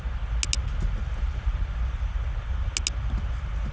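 Computer mouse button clicked twice, about two and a half seconds apart, each click a quick press-and-release pair, over a low steady background hum.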